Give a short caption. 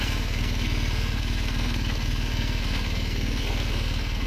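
BMW R 1250 GS Adventure's boxer-twin engine running under way at low speed, its revs rising and falling.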